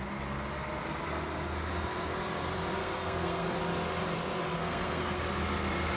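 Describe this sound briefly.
Mitsubishi light flatbed truck driving slowly toward the listener, its engine running steadily and growing louder as it nears.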